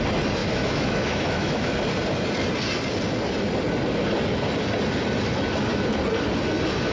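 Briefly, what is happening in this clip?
Freight cars of a mixed manifest train rolling past close by: a steady, loud rolling noise of steel wheels on rail that does not let up.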